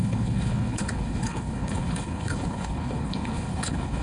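Crunching and chewing of a thin, crisp sesame seed cookie. A sharp crunch comes about a second in, then a few scattered crunches as it is chewed.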